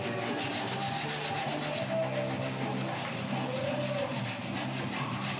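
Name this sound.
sandpaper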